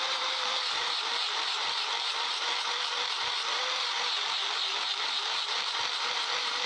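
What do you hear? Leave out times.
Angle grinder with a sanding disc running steadily while grinding and smoothing a cast aluminium dagger, a continuous whine that wavers a little in pitch over a hissing grind.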